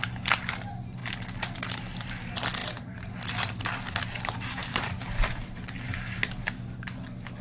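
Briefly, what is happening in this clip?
Plastic snack wrapper crinkling and rustling in hands, in irregular bursts over a steady low hum.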